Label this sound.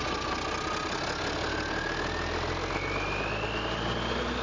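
tractor engine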